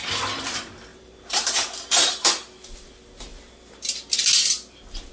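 Kitchen utensils and dishes clinking and scraping in a few short clusters, the loudest about four and a half seconds in.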